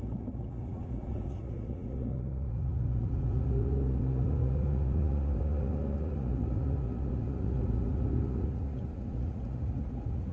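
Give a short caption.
Car engine and drive noise heard from inside the cabin as the car moves off and drives along.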